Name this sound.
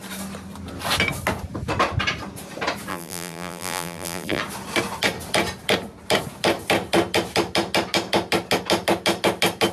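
hammer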